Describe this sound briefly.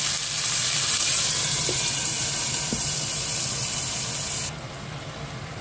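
Beef searing in a frying pan.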